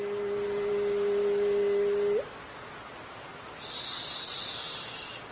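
A man's chanted call, 'Hi!', held on one steady pitch for about two and a half seconds and ending with a quick upward flick. About three and a half seconds in, a brief high hiss follows.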